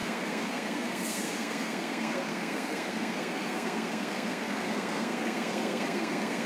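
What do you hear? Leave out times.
Steady interior noise of a Kochi Metro train car standing at a platform with its doors open.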